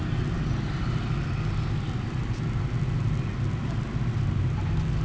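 A steady low mechanical rumble, like a motor running in the background.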